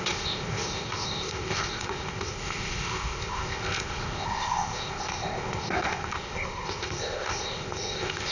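Kittens crunching dry kibble from a plate: scattered sharp clicks, the loudest a little after five and a half seconds in, over a steady low hum.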